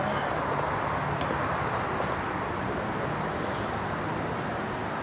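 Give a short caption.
Steady street noise: traffic running in the background with a murmur of voices.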